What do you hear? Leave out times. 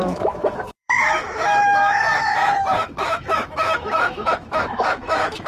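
Chickens clucking and calling while they feed.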